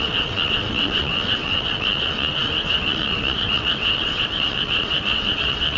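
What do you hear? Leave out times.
A dense chorus of many frogs calling nonstop, a steady shrill trilling with no gaps, over a low rumble of strong wind gusting on the microphone.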